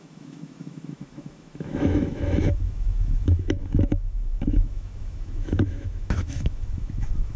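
Handling noise from the camera as it is moved. A low rumble sets in about one and a half seconds in with a rustling burst, followed by a scatter of sharp knocks and clicks.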